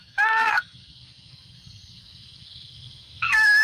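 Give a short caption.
Hen junglefowl cackling, a loud 'kek-kek' call used as a lure to draw in males.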